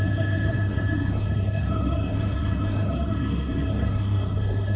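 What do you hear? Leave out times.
Helicopter in flight heard from inside the cabin: a loud, steady drone of engine and rotor with several constant whining tones on top.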